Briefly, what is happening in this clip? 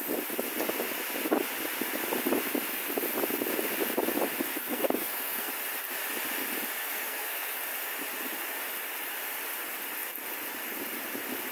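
Thunderstorm rain and wind: a steady rushing hiss.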